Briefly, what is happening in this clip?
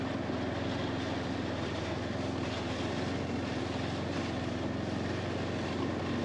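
Ski-Doo Tundra LT 600 ACE snowmobile, a four-stroke three-cylinder, running under way along a trail, over a steady rushing noise.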